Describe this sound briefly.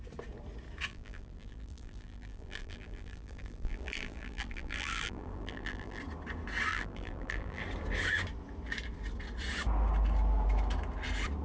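Hands handling a Kydex plastic sheath and its webbing belt loop: rubbing and scraping with scattered clicks and taps.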